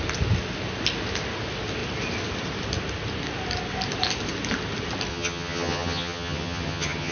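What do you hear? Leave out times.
House crows feeding: frequent short sharp taps of beaks pecking grain on concrete and a clay bowl, mixed with wing flaps as birds hop and jostle.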